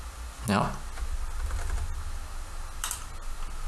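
A few computer keyboard keystrokes and clicks while a short password is typed, with a brief vocal sound that falls in pitch just under a second in.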